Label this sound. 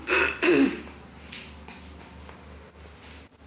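human voice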